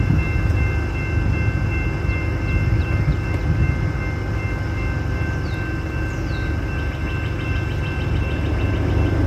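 A slow-moving train's locomotive rumbles as it approaches a grade crossing, growing a little louder near the end, while the crossing's warning bell rings steadily over it. No horn is sounded.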